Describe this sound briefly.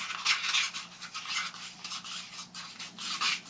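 Wooden stir stick mixing epoxy resin and hardener in a cup: a faint, irregular scraping and rubbing as the stick works around the sides and bottom.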